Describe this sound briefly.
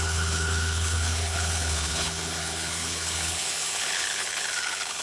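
Makita UC3541A corded electric chainsaw cutting through pallet wood, its motor whine dipping and rising as the chain bites under load.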